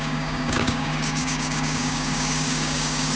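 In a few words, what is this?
airbrush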